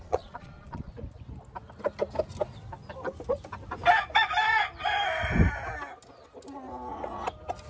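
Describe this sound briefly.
Gamefowl roosters crowing several times.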